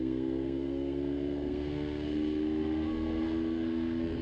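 Turbocharged Loncin single-cylinder pitbike engine running hard under way, its note holding high and slowly rising as the bike picks up speed, with wind rumbling on the microphone.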